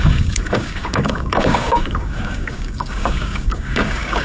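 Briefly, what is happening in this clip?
Small scattered clicks and knocks from handling fishing gear aboard a sit-on-top kayak, over a low rumble of wind and water on the microphone.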